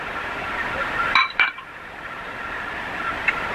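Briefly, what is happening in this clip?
Metal serving spoon clinking against a glass serving bowl and plate while curry is spooned out.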